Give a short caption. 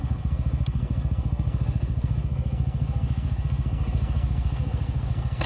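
KTM 300 XC-W two-stroke enduro motorcycle running under way on a trail.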